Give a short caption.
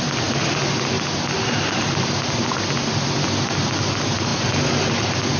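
Steady low hum with faint crackling static and hiss throughout, and no speech.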